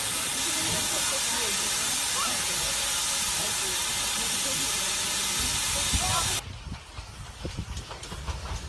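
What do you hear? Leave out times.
Steam locomotive releasing steam.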